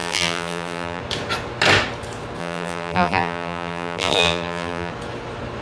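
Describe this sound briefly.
Objects being handled and set down on a wooden worktable: a few separate knocks and clacks.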